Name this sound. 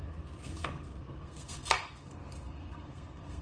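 tap water, knife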